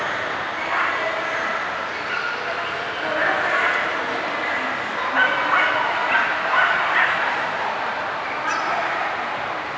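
Dogs barking over a background of crowd chatter, with a run of several sharper barks a little past the middle.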